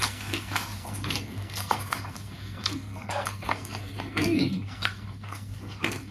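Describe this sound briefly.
A person eating a chicken leg piece in curry close to the microphone: biting and chewing with many small wet clicks and smacks.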